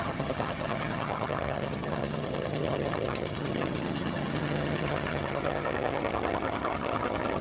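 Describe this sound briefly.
Bell helicopter with a two-bladed main rotor hovering low.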